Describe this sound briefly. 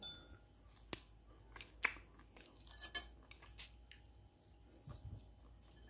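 Close-up eating sounds: chewing, with scattered short clicks of a metal spoon against a ceramic rice bowl.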